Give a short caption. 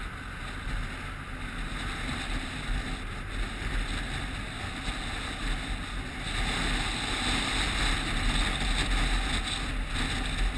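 Steady wind and road noise on a handlebar-mounted action camera while riding in city traffic, with passing vehicles.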